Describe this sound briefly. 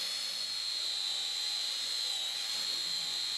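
A power tool's spinning brush wheel scrubbing rust off a hole punch's steel base plate.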